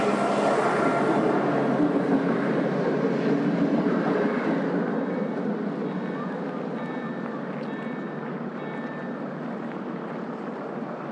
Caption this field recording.
A train passes through a rail crossing on its return from Hel.